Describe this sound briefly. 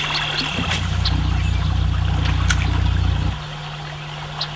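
Small trout stream flowing and trickling, under a steady low hum.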